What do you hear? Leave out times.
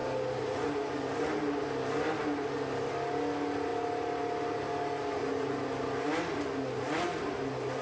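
Williams FW08 Formula 1 car's Cosworth DFV V8 running.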